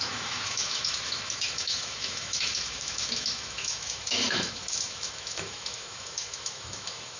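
Wontons deep-frying in hot oil in a wok, crackling with many small irregular pops that thin out toward the end. About four seconds in, a metal utensil knocks loudly against the wok while the wontons are turned.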